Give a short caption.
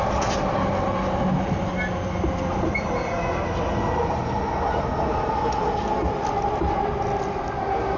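JR East E233 series 0 electric train, heard from inside the car: the Mitsubishi IGBT inverter and traction motors hum over the rumble of the running gear.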